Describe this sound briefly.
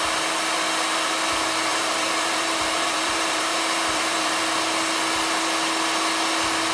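Electric food processor motor running steadily, its blade spinning garlic while oil is drizzled in slowly to emulsify it into toum garlic sauce.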